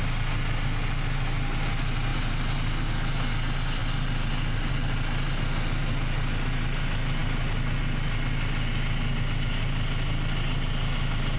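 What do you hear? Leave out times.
Cat D6K2 dozer's six-cylinder diesel engine idling steadily, a constant low drone with no change in speed.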